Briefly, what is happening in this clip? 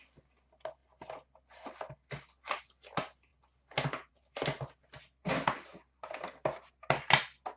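Plastic shrink wrap being torn and crinkled off a trading-card box.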